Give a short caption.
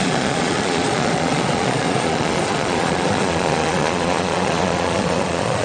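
Claas Trion 530 combine harvester running under load while harvesting maize: a steady, dense mechanical din of engine and threshing.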